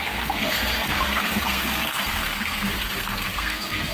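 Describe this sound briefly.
Steady trickle of running water from a small tub washing machine as it drains or fills.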